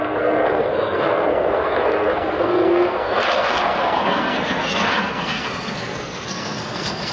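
Avro Vulcan XH558's four Bristol Siddeley Olympus turbojets in a low flypast: a loud, steady jet rush, with high whining tones that glide down in pitch from about halfway as the bomber passes over.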